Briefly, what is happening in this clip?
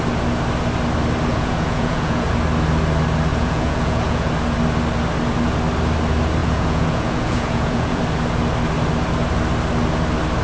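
A steady low mechanical hum with an even hiss over it, with no speech.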